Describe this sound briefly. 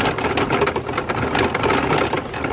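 A bicycle rattling and clicking steadily as it is ridden.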